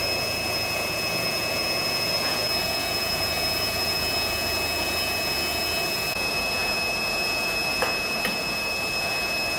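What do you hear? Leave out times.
A CA-6090 CNC router running: a steady high-pitched whine over a hiss.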